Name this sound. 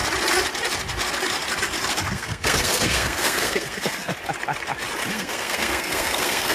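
roller slide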